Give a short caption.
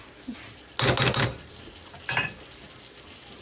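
Spatula stirring and scraping julienned zucchini and yellow squash around a stainless steel wok, over a faint sizzle of the frying vegetables.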